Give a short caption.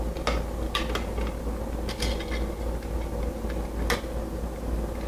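Screwdriver tightening the brass terminal screws on a wall light switch: scattered small metallic clicks and scrapes over a steady low hum.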